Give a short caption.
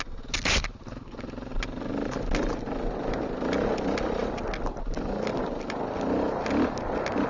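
Enduro dirt bike engine running hard under throttle, rising and falling as the bike is ridden over rough ground, with frequent knocks and scrapes from the bike jolting along.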